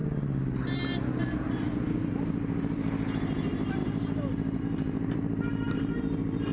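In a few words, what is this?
motorcycle engine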